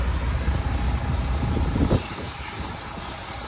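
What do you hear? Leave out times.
Heavy diesel truck engines running steadily.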